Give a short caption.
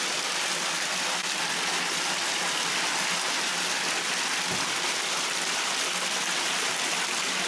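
Steady rush of shallow water flowing through a round concrete culvert pipe, heard from inside it.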